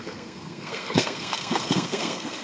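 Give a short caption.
An American Pit Bull Terrier paddling at the surface of a swimming pool, carrying a rubber toy in her mouth.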